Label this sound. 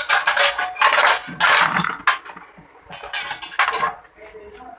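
wire handling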